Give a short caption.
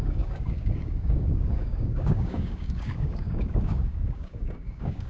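Wind buffeting the microphone on an open boat at sea.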